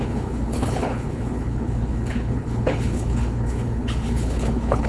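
Paperback picture book being handled and its page turned: a few soft paper rustles and light taps over a steady low room hum.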